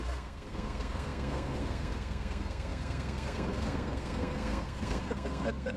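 Canal tour boat's engine running steadily at cruising speed, heard from aboard the boat.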